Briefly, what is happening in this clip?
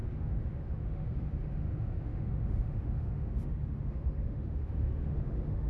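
Nissan March 12SR hatchback with its 1.2-litre four-cylinder engine, heard from inside the cabin while cruising on an asphalt road: a steady low engine and tyre rumble with road and wind noise, level throughout.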